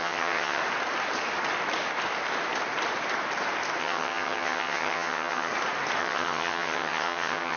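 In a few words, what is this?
applause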